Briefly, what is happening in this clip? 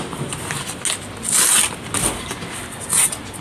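Several short crinkles and rustles of paper being peeled off a super-glued patch on a rubber inner tube and handled, with a light click or two from the tube being moved.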